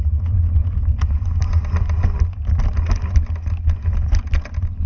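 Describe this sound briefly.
A mountain bike rolling fast over a forest dirt trail: wind buffets the bike-mounted camera's microphone with a heavy rumble, while tyre crunch and rattling clicks come from the bike over bumps and roots.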